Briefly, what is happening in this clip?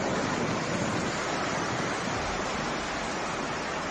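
Tornado winds rushing loudly and steadily, buffeting the microphone.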